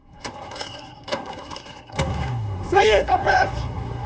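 Several sharp clicks in the first two seconds, with a low falling tone after the last one. Then a short excited vocal cry with wavering pitch near the end.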